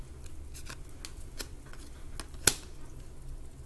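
Tarot cards being shuffled and handled by hand: scattered soft flicks and snaps of card against card, with one sharper snap about two-thirds of the way through.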